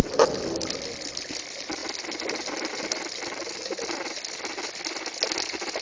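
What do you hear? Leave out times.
Underwater, a steady crackling hiss runs throughout.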